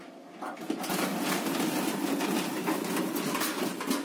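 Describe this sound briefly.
Front-loading washing machine tumbling a load of wet, shredded paper: water sloshing and churning in the drum with a fast patter of small knocks.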